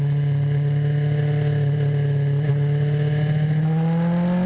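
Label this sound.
race car engine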